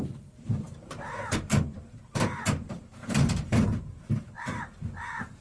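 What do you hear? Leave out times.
Crows cawing again and again in runs of several short calls, over knocks and clatter from objects being handled.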